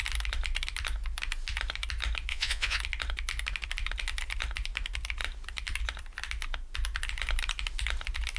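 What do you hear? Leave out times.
Typing test on an Akko ACR Pro 75 gasket-mount mechanical keyboard with a solid acrylic case, polycarbonate plate and no case foam, fitted with hand-lubed Akko CS Jelly Black linear switches and Akko SAL double-shot ABS keycaps.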